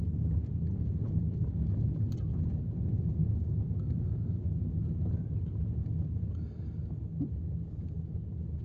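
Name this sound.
vehicle engine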